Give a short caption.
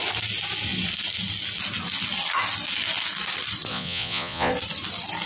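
Diced carrots sizzling in hot oil on a dosa tawa, with a spatula scraping and tapping the pan now and then as they are stirred.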